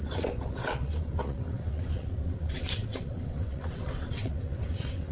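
Orange-handled scissors snipping through striped upholstery fabric, trimming the excess from under a seat: a handful of separate snips at uneven intervals, over a steady low hum.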